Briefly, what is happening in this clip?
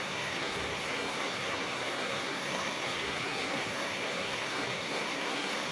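Heavy rain pouring down onto a concrete patio and potted plants, a steady, dense hiss of falling water that does not let up.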